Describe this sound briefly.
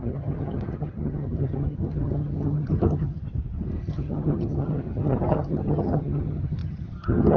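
Wind buffeting the microphone: an uneven, gusting rumble.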